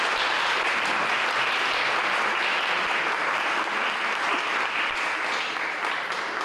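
Audience applauding, a steady wash of many hands clapping that eases off slightly near the end.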